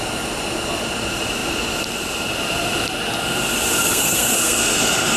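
Kintetsu electric train running along the platform: a steady rumble with a high whine, two faint clicks, and a hiss that rises in the treble from about halfway through.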